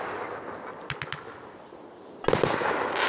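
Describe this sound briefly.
Fireworks display.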